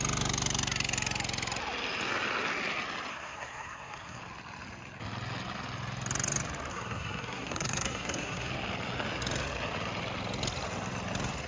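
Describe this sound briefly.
Small single-cylinder mini bike engine running under way, with wind on the microphone and scattered knocks.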